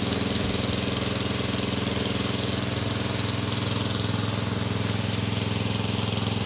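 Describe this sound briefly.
A small engine running at a steady speed, with an even hum throughout.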